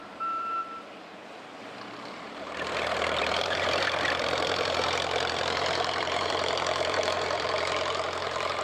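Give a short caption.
A small tracked snow plow's engine running loudly.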